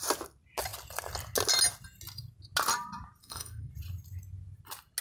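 Hard objects knocking and clinking together in a handful of sharp knocks and scrapes, loudest about one and a half seconds in.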